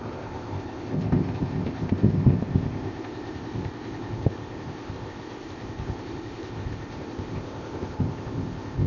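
A small engine running steadily, with low rumbling noise on the microphone that swells at times and a single sharp click about halfway through.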